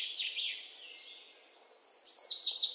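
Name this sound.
bird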